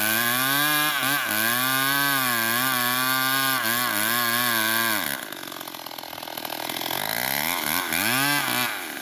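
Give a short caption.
Stihl MS 381 two-stroke chainsaw cutting into a small tree trunk.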